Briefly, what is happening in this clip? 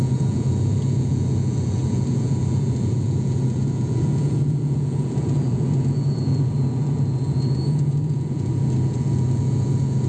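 Cabin noise of an ATR 72-600 turboprop on approach. The Pratt & Whitney PW127M engine and its six-bladed propeller outside the window make a loud, steady low drone.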